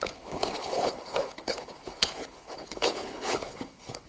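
Plastic parts bags rustling and crinkling as they are handled, with a few light knocks against a cardboard box.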